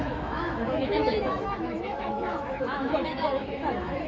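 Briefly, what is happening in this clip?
Overlapping chatter of several women talking at once.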